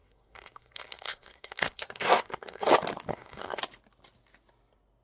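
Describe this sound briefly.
A trading-card pack wrapper being torn open and crinkled.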